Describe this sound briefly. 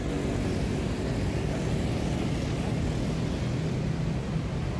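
Vehicle and road noise from driving through city traffic: a steady low rumble.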